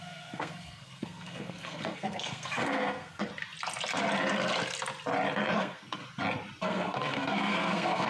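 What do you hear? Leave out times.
A spoon stirring cornflour slurry into soup in a karahi to thicken it.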